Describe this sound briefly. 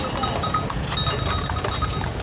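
Bell on a delman horse's harness ringing in a quick, steady rhythm as the horse-drawn cart moves along.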